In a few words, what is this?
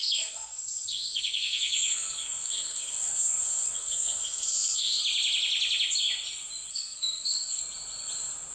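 birds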